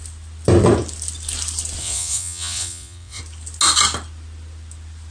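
Soft, sticky yeasted dough being mixed by hand in a glass bowl: a sharp knock about half a second in, soft scraping and rustling for a couple of seconds, then a sharp clink about three and a half seconds in.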